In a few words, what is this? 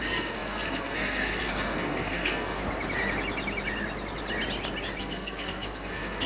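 bird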